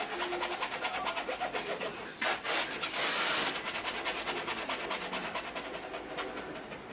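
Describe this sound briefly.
A painting tool scrubbing and scraping oil paint across a stretched canvas.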